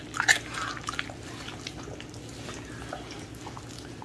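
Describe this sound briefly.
Welsh corgi licking and gnawing at a whole raw chicken.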